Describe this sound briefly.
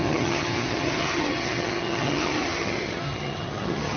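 Motorcycle engine revved hard during a burnout, its rear tyre spinning against the road.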